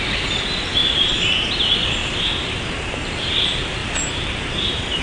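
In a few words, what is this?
songbird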